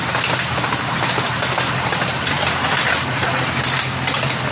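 Amusement-park train in motion, heard aboard: a steady low drone from the locomotive with irregular clicks and clacks from the wheels and cars running over the track.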